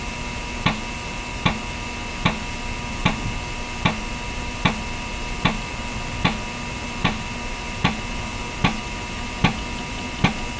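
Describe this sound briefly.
Alps 3.5-inch floppy drive reading a disk track by track.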